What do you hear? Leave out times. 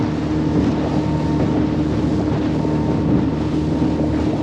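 Outboard motor of a small aluminium boat running steadily under way, with wind buffeting the microphone.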